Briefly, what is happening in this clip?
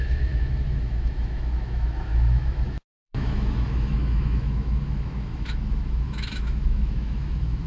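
Car engine and road rumble heard from inside the cabin while creeping through heavy traffic: a steady low hum with no speech.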